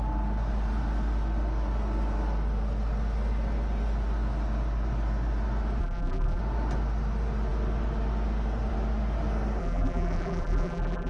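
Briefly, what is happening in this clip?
Universal U650 tractor's diesel engine running steadily under load, heard from inside the cab, mixed with the clatter of a tractor-drawn Zmaj Zemun 223 corn picker working.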